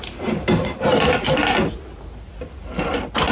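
Cable chain being handled, its link flaps worked open: a series of short clicks and rattles, a pause in the middle, then a few more clicks.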